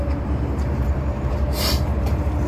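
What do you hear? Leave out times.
Steady low rumble of a running vehicle engine.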